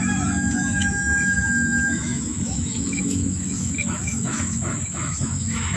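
Rural outdoor ambience: a steady, high insect drone with a held whistled bird note in the first two seconds, over a low rumble.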